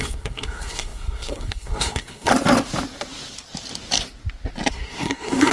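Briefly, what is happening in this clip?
Irregular knocks and clatter.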